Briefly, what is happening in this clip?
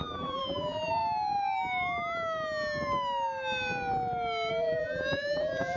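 Megaphone's siren setting wailing loudly.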